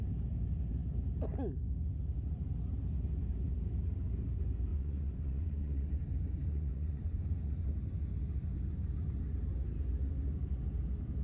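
Car running at low speed, a steady low engine and road rumble, with a brief squeal that glides quickly down in pitch about one and a half seconds in.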